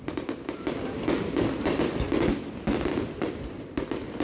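Fireworks display: aerial shells bursting in a quick run of bangs, about two or three a second.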